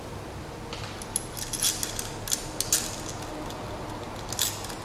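Clips being fitted onto the metal rods of a TV antenna's reflector grid: a cluster of light metallic clicks and clinks between about one and three seconds in, and one more near the end.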